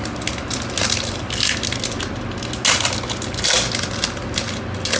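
Wrapper of a 2016 Donruss Optic football card pack crinkling and tearing as it is ripped open, in several sharp crackles, the loudest a little under four seconds in.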